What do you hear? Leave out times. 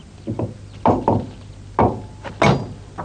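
Containers being lifted and set down on a wooden cupboard shelf: a string of irregular knocks and clunks.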